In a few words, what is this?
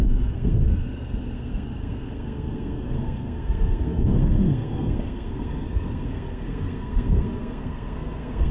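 motorcycle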